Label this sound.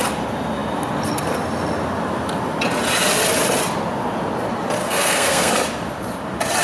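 shovel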